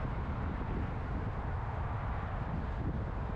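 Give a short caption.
Steady wind rush over the microphone of a bike-mounted camera at about 45 km/h, with road traffic noise underneath.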